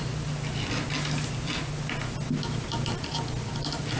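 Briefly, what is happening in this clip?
Mechanical keyboard switches being pressed key after key in irregular clicks and clacks over a steady low hum: a freshly built split keyboard being tested.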